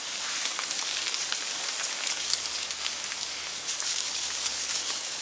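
Campfire burning with a steady hiss and scattered small crackles.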